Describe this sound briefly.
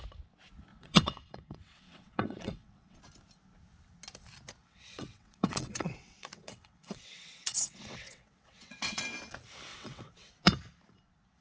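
Metal clinks and knocks as solid aluminium ingots are knocked out of steel ingot molds and set down on concrete pavers.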